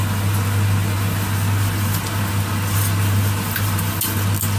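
A steady low hum from a running kitchen appliance under a faint even hiss from the pan of sweet and sour sauce simmering on the hob; a few light clicks near the end.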